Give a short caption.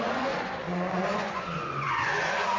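Subaru drift cars' engines revving up and falling back over and over as they slide around the course, with tyre screech coming in bursts several times.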